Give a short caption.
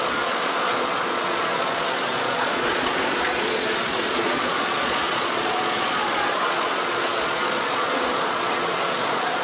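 Steady din of a garment sewing floor: many industrial sewing machines running together under a constant hiss, with a few light clicks.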